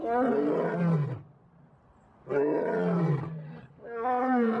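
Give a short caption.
Male lion roaring a full bout: several long, moaning roars that each fall in pitch.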